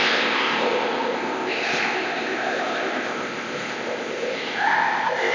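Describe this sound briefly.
Spectators' voices in an indoor ice rink: overlapping talk and shouts from the stands.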